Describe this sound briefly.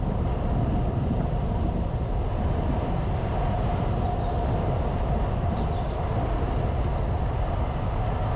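Bicycle riding along: a steady low rumble, with a thin steady whine and a few light clicks.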